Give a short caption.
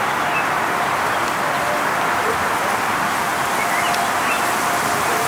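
Steady outdoor background noise with a faint murmur of distant voices and a few faint high chirps scattered through it.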